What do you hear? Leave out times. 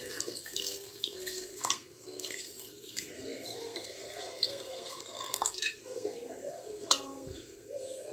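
Cold water pouring from a plastic bottle into a glass blender jar full of orange pieces, splashing and trickling, with small clicks throughout.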